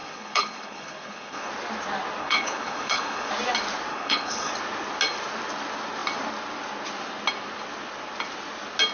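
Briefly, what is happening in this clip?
Plastic rice paddle stirring and folding cooked mixed rice in a pot: a soft scraping rustle of rice.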